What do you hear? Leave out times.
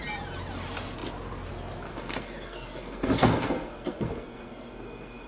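Glass entrance door being opened.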